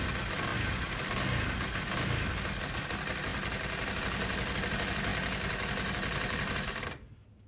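Ducati Multistrada 1000 DS air-cooled L-twin engine running steadily with its timing-belt covers off and freshly fitted belts turning, with a fast, fine ticking clatter. The sound cuts off abruptly near the end.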